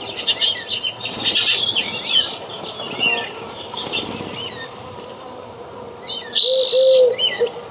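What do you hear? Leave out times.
Outdoor birdsong: several songbirds chirping and calling.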